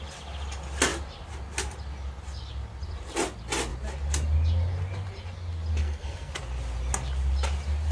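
A shovel scooping compost from a wheelbarrow: a handful of sharp scrapes and knocks of the blade against the barrow, coming irregularly, over a low rumble.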